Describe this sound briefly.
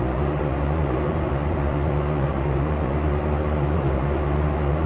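Airliner cabin noise in flight: a steady, even rush of engine and airflow noise with a deep low rumble.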